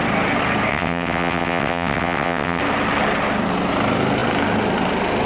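Helicopter running overhead: a steady, loud beat of the main rotor blades over the hum of its turbine engines.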